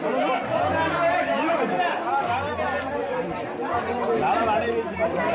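Crowd of many people talking at once: a dense babble of overlapping voices.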